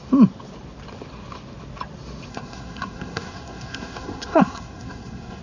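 A man's wordless thinking sounds: a short low hum about half a second in and a brief falling 'hmm' a little over four seconds in, with faint mouth clicks between them.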